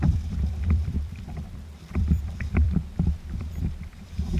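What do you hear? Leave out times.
Water lapping and slapping against a kayak hull in short, irregular knocks, over a low uneven rumble.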